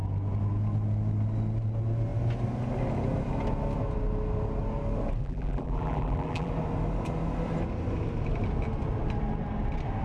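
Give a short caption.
Alfa Romeo Alfasud 1.5 TI's flat-four boxer engine, heard from inside the cabin while being driven hard on a race track. The revs rise and fall repeatedly.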